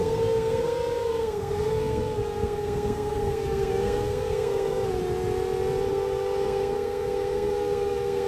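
Motors and propellers of a 7-inch FPV quadcopter in flight, a loud, steady whine. Its pitch steps down slightly a few times and then holds.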